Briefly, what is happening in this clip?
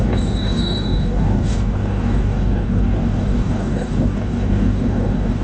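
Air-cooled flat-four engine of a 1977 Volkswagen campervan idling steadily, heard from inside the cab.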